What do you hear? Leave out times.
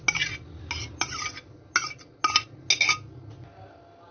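Yogurt being scraped out of a steel bowl into a plastic blender jar: a quick run of about seven short, loud scraping knocks of metal against the bowl and jar.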